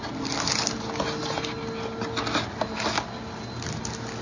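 Plastic packaging of a catheter kit crinkling and rustling as it is handled, in a few short bursts.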